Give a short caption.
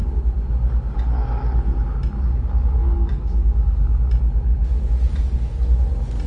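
Low steady rumbling drone with faint, irregular ticks now and then.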